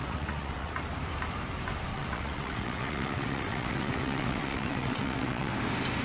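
A steady low rumble of background ambience, like distant traffic or engines, with a few faint ticks.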